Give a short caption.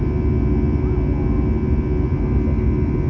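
Airbus A321's CFM56-5B turbofan engines heard from inside the cabin in the climb: a loud, steady rumble carrying many steady whining tones, the buzz of the fan at climb thrust.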